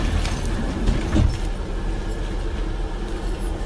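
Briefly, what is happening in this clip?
Steady low rumble of road noise inside a moving van.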